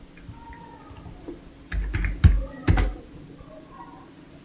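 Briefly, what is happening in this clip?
Computer keyboard and mouse clicks as values are typed into a program.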